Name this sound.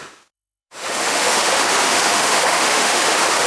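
water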